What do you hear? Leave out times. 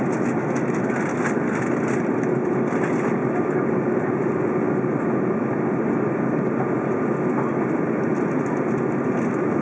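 Steady engine and airflow noise inside the cabin of an Airbus A330 in flight on its arrival descent, heard at a window seat beside the turbofan engine.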